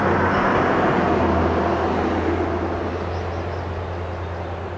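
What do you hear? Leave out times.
Road traffic.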